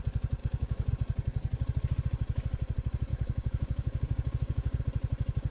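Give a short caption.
Royal Enfield Classic 350's single-cylinder engine running at low revs as the bike is ridden slowly along a rocky track, with a slow, even beat of firing pulses.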